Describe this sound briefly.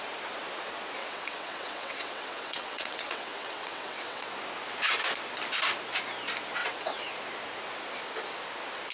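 Lock pick and tension wrench clicking against the pins inside a six-pin Master Lock ProSeries padlock core as it is picked. Scattered light ticks with a few louder clusters of clicks.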